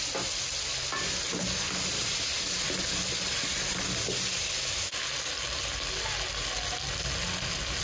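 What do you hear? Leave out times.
Chopped onions and carrots sizzling in a metal pot while a wooden spoon stirs and scrapes, with scattered knocks against the pot.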